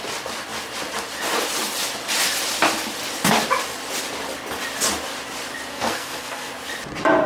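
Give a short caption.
Cloth rag rubbing and scraping across the perforated steel top of a welding table, with scattered knocks and clatter.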